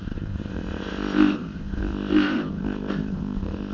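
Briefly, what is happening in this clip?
Honda CRF450 dirt bike's single-cylinder four-stroke engine, revving up and down several times while riding across sand, with frequent short knocks and clatter.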